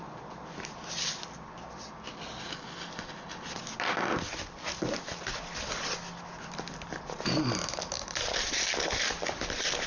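Cardboard shipping box being opened: a pocket knife blade scraping through packing tape, the box rubbing and knocking on the table as it is turned over, and cardboard crinkling and tearing. One loud rustle comes about four seconds in, and the rustling and tearing grow dense over the last few seconds.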